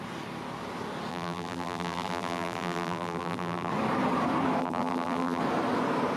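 A motor vehicle's engine running steadily and growing gradually louder, as if approaching.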